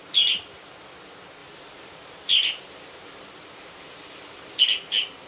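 A small songbird calling: four short, high chirps, spaced about two seconds apart, with the last two in quick succession.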